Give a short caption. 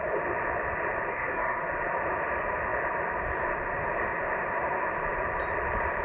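Ham radio transceiver's speaker hissing with steady receiver static, band-limited like single-sideband audio, with faint garbled signals buried in the noise.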